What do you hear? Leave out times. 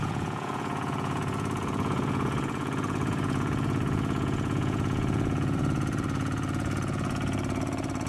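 Kubota RT140 Plus hand tractor's single-cylinder diesel engine running steadily under load as its cage wheels work through wet paddy mud.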